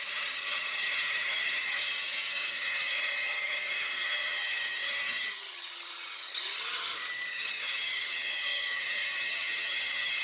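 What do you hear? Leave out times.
Angle grinder with a thin cutting wheel, running loud and steady as it cuts into the edge of a weld on a steel tractor frame.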